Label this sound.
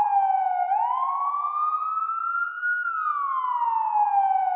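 siren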